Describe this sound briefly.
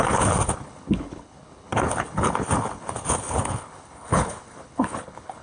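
Shopping bag rustling and crinkling in two spells, with a few sharp knocks from handling.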